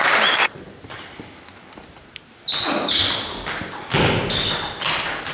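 Table tennis rally: the ball clicking sharply off bats and table about every half second, starting a little under three seconds in, some hits with a brief high ping. It is preceded by a burst of clapping and voices that cuts off suddenly under a second in.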